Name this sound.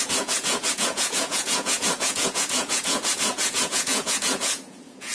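sandpaper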